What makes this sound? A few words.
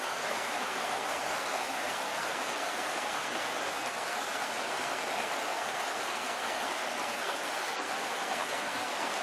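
water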